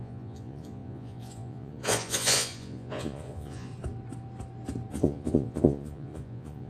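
Wire pastry blender cutting cold butter into the flour, oats and brown sugar of a crumb topping in a stainless steel mixing bowl: a loud scraping clatter about two seconds in, then a run of quick metal taps and clinks against the bowl, several a second. A steady low hum sits underneath.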